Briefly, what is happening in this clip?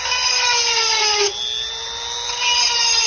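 Handheld electric rotary grinder with a 7/32-inch stone sharpening a chainsaw chain's cutters one after another: a high whine that sags in pitch and gets louder as the stone is pressed into each cutter.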